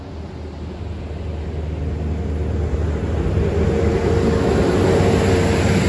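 Transport for Wales Class 175 diesel multiple unit running past close by, growing steadily louder, with a steady low engine drone and a held mid-pitched tone over rising running noise.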